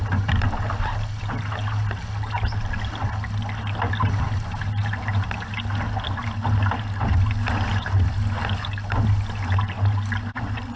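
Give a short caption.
A VX One sailboat under way, its hull rushing and splashing through the water, with a steady low rumble of wind buffeting the microphone.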